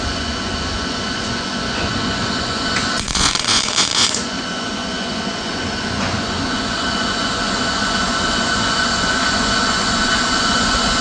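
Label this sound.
welder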